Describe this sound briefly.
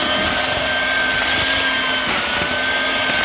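Eibenstock twin-paddle electric mixer running steadily as it whisks freshly slaked quicklime and sand into hot-mixed lime mortar in a metal dustbin. Its motor whine wavers slightly in pitch as the load on the paddles changes.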